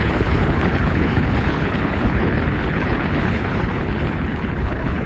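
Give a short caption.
Steady rush and rumble of wind buffeting the microphone while riding a T88-Plus electric scooter along a paved road.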